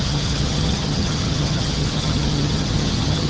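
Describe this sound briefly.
UDI U818A quadcopter's four motors and propellers whining steadily, heard loud and close from the drone's own onboard camera.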